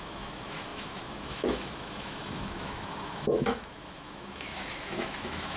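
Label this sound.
plastic film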